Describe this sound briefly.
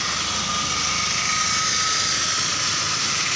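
Steady city street traffic: motorcycles, auto-rickshaws and cars running past on a wet road.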